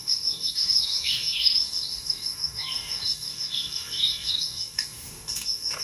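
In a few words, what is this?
cricket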